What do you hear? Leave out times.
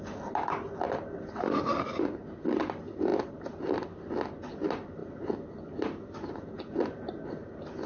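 A person biting and chewing hard, brittle white sticks.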